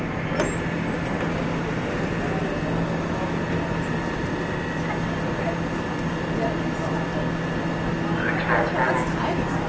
Malmö, Sweden - Malmö station
Waiting for the Öresund train in the Malmö station, and taking the train to Copenhagen.